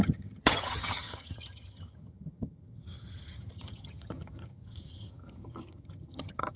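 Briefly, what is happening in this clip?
Glass bottles shattering.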